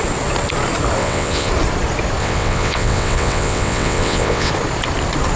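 Person eating with the mouth: a short puff of breath right at the start, then a few sharp mouth clicks and smacks spread through, over a steady low hiss.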